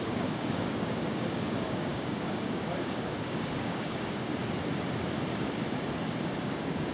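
Sea surf breaking on the shore: a steady rushing wash of waves.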